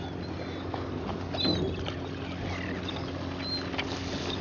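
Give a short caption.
Boat engine running steadily at idle over water and wind noise, with a few faint short high chirps.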